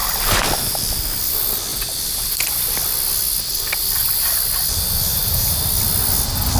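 Steady, high-pitched chorus of summer insects over a low rumble, with a few short knocks, the first about half a second in.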